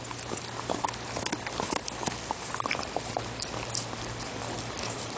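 A dog gnawing a bone: irregular, sharp clicks and crunches of teeth on bone, coming thickest in the middle and thinning out about three and a half seconds in.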